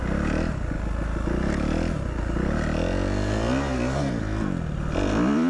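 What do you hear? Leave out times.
Dirt bike engine revving up and down as it is ridden over rough ground, with rattles and knocks from the bike bouncing.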